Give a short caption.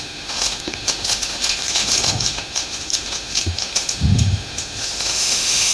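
Granulated sugar poured from a plastic packet into an empty plastic bucket: a rapid patter of fine ticks as the grains strike the plastic.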